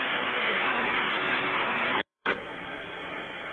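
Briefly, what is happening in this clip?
Steady hiss of static from a wildlife nest camera's microphone, with no distinct calls.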